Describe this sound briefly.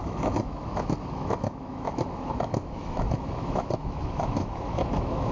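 Globe Big Blazer cruiser skateboard rolling on city pavement.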